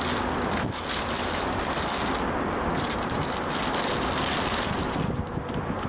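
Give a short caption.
Wind rumbling on the microphone.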